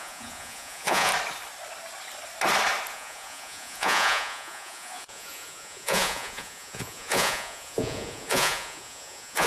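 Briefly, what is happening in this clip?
Hand tool chopping into timber.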